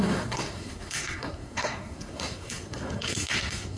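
Masking tape being pressed and worked with the fingers into the narrow gap around a window hinge: faint, irregular little crinkles and clicks, one a bit louder near the end.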